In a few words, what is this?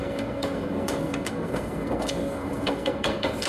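saucepan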